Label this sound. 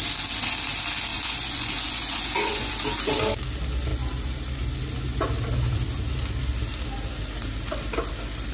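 frying food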